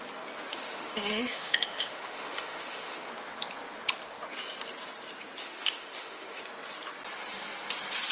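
Table knife and fork clinking and scraping on a ceramic plate while roast chicken is cut and eaten, as scattered light clicks. A short, louder clatter comes near the end.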